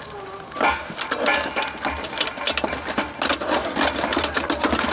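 Metal camping cookware and a lantern clinking against each other and the wooden crate as they are packed away: a quick, irregular run of sharp clinks and knocks that starts about a second in.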